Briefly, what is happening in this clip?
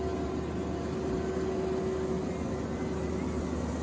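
Marine Travelift 75 BFMII boat hoist running as it drives with a yacht slung beneath it: a steady low engine drone with a steady whine over it. A faint high beep repeats evenly through much of it.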